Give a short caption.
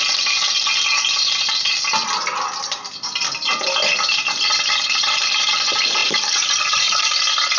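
Ghee sizzling in a steel cooking pot, with a metal ladle knocking and scraping against the pot.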